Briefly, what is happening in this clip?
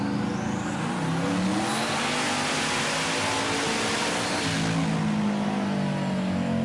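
Hellion twin-turbo LS V8 in a 2012 Camaro on a chassis dyno, revving up with a high turbo whine that climbs steeply.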